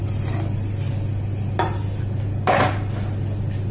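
Wire whisk stirring thick chocolate sponge batter in a glass bowl, faint, with two clinks of the whisk against the glass, about two and three seconds in.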